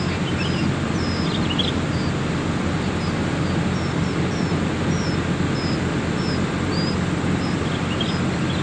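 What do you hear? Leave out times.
Bulbul nestlings begging.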